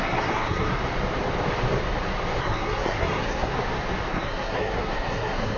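Running noise of a JR Kyushu 813 series electric multiple unit heard from inside the car: a steady, even rumble of wheels on rail and running gear as the train travels.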